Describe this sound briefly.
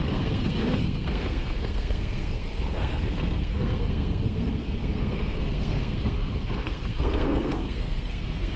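A mountain bike (Specialized Status 160) riding fast down a dirt trail: wind rushing over the camera microphone with knobby tyres rolling and the chain and frame rattling over bumps.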